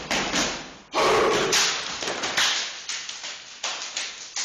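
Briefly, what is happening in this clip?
Step team stomping in unison on a hard floor.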